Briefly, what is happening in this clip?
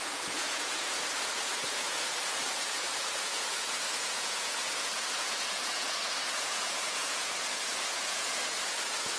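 Waterfall: a steady rush of falling water that holds even throughout.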